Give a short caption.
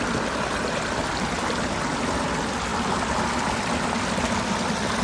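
Small mountain brook babbling over rocks: a steady rushing and trickling of water.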